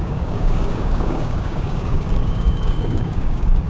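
Wind rumbling on the microphone over the wash of choppy sea around a small boat.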